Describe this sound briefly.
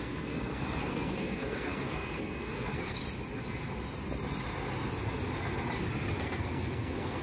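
Double-stack intermodal freight train cars rolling past close by: a steady, loud rumble of steel wheels on rail, with a few sharp high clicks from the cars now and then.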